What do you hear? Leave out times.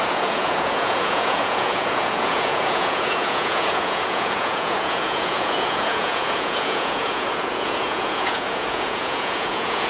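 Elevated subway train running along the el tracks. The steel wheels give a high, thin squeal on the rails over a steady rumble.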